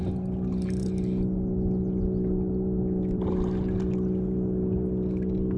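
A boat motor's steady, even hum, with two short bursts of noise, about a second and about three and a half seconds in.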